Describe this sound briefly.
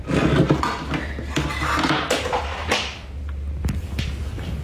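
Hand brushing and scraping against thick frost inside a freezer.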